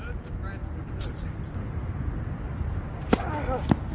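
Tennis ball hit hard by racket strings: two sharp pops about half a second apart near the end, over a steady low rumble and faint voices.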